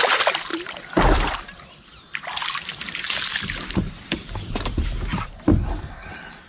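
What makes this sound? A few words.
water splash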